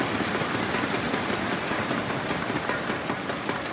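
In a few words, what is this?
crowd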